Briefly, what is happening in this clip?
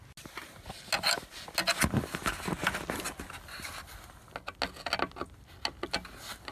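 Screwdriver working a stripped, rusted Phillips screw on a steel bracket: scattered metal-on-metal clicks and scrapes as the tip slips in the chewed-out head.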